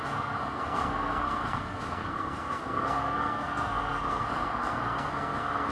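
Quad bike (ATV) engine running steadily under way on a dirt track, with rough low rumble from wind and bumps on the microphone and one sharp click about one and a half seconds in.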